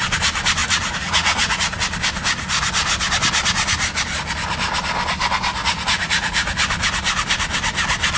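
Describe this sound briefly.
A 2-inch paintbrush scrubbing back and forth over an oil-painted canvas in quick, continuous strokes, blending the background colours.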